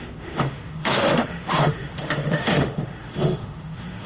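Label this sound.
mower spindle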